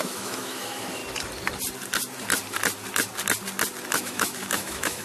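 Spray bottle squirting sugar syrup onto a package of honey bees in quick, even sprays, about three a second, starting about one and a half seconds in, over a faint low steady hum.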